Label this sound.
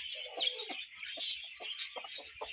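hen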